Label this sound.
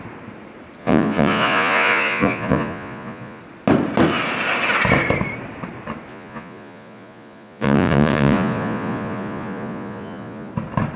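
fireworks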